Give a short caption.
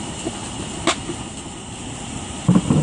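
Onions and mushrooms sizzling in a frying pan on a propane camp stove.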